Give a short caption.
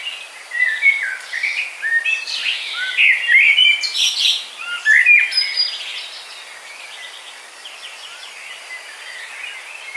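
Birds chirping in busy bursts of short, quick notes, with quieter stretches between.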